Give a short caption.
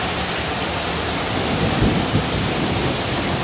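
Thunderstorm: steady rain hissing.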